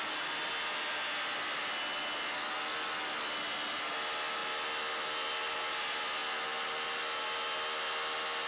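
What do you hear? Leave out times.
Motorcycle engine heard from on board at speed.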